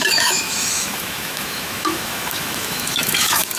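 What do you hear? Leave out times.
A shallow river running over stones, a steady rush of water.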